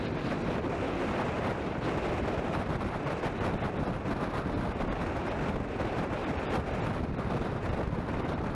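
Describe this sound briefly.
Wind rushing hard over the microphone of a motorcycle camera at riding speed, a steady roar with the motorcycle's engine and road noise underneath.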